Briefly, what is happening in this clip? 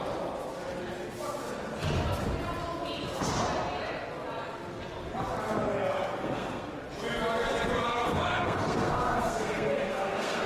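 Men shouting in a large hall over a mixed martial arts bout, with a few sharp thuds from strikes and bodies hitting the mat.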